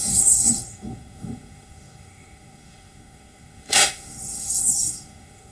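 A battery spot welder tacking a nickel tab onto a cell: one sharp snap about four seconds in. A brief high-pitched hiss comes near the start and again just after the snap.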